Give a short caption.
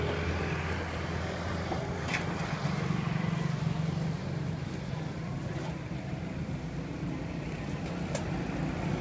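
Street traffic.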